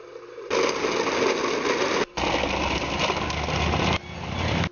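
Plastic wheels of a ride-on toy car rolling over a concrete path, a rough rumbling noise that starts about half a second in, breaks off briefly in the middle and cuts off suddenly near the end.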